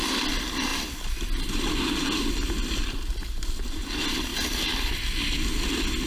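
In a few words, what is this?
snowboard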